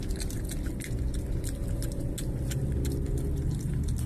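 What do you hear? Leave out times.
Virginia opossum chewing soft cat food and sour cream.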